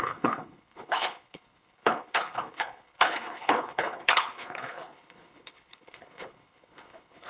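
Small metal clicks, taps and rattles of a BMW E46 door lock cylinder and its parts being worked by hand with a key and a screwdriver against a wooden bench, in quick clusters through the first five seconds, sparse after that, and picking up again near the end.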